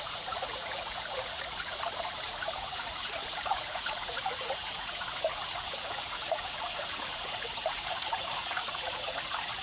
種瓜坑溪, 成功里Puli Township - Stream sound
The sound of the stream
Zoom H2n MS+XY +Spatial audio